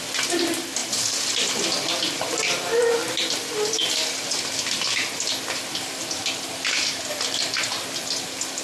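Flour-coated chicken pieces deep-frying in hot oil, a steady sizzle full of irregular crackles and pops, as more pieces are lowered into the oil.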